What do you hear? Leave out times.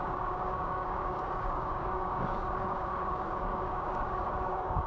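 Magicycle 52V fat-tire electric bike in motion: a steady hum holding several even tones over a low rumble.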